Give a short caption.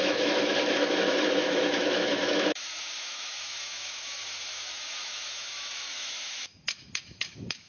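Drill press running and drilling a hole through the center of a small metal part, a steady motor hum.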